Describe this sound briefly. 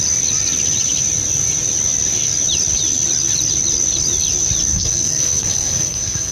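Insects singing outdoors: a steady high-pitched buzz with a fast pulsing trill, joined by a few faint bird chirps.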